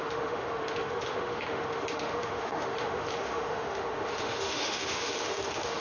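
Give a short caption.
An egg frying in oil in a nonstick frying pan on an induction cooker: scattered crackles and spits over the cooker's steady hum.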